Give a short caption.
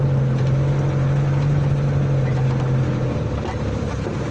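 Old truck's engine heard from inside the cab, running steadily as it drives a rough dirt track. Its note rises and falls several times, over a constant wash of road and cab noise.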